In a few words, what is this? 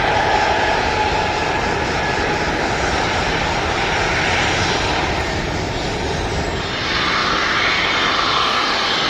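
jet engine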